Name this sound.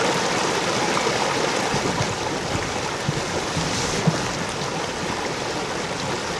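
stream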